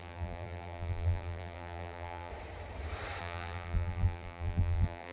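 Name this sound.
insect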